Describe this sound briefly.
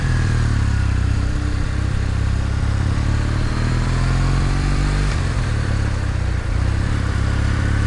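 Kawasaki W800's air-cooled parallel-twin engine running on the road, picked up from the handlebars.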